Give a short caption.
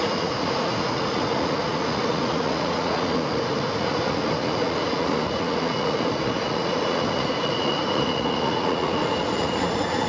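A tram running through a concrete tunnel, heard from inside: a steady rolling rumble of steel wheels on the rails.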